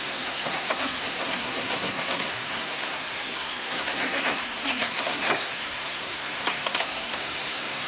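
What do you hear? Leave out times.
Steady rushing water of a waterfall.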